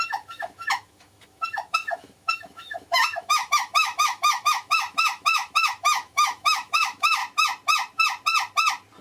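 Repaired rubber-bulb horn honked by squeezing its bulb, now working: a few separate honks, then a quick even run of about four honks a second. Each honk has a reedy, squeaky tone that bends slightly in pitch.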